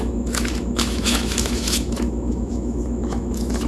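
Thin clear plastic card sleeve crinkling in a run of quick crackles as a gold-plated framed trading card is slid out of it, fading to a few faint rustles after about two seconds.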